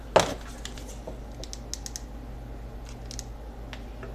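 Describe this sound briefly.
Handling noise from wrapping a pleather strip around a bow handle: a few sharp knocks and taps.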